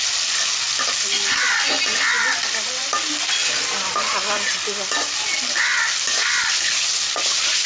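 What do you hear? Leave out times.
A metal spatula scrapes and knocks in a black iron karahi as fried fish pieces are lifted out.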